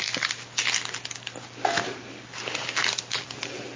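Foil wrappers of Pokémon Ancient Origins booster packs crinkling faintly as the packs are handled and shuffled in the hands, in scattered short, irregular crackles.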